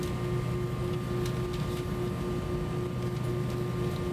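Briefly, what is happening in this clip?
Airbus A319 cabin sound while taxiing: the jet engines run steadily near idle with a constant low hum and a higher steady whine over a rumble, with a few light knocks.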